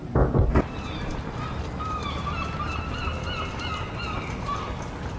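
A short thump just before half a second in, then a faint run of quick, high-pitched honking calls, about three a second, that cuts off suddenly at the end.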